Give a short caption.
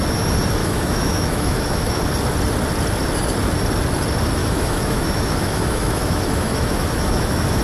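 Onboard sound of a Lanyu Raptor RC plane in flight: a steady loud rush of wind and propeller noise, with a thin high whine from its electric motor.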